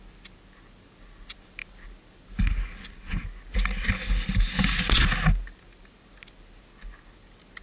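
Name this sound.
microphone noise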